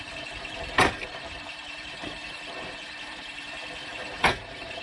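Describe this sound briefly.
Homemade gearbox-driven firewood splitter running with a steady mechanical hum and whine.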